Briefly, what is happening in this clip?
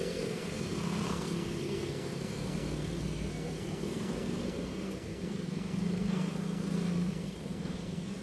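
Road traffic: vehicle engines running steadily.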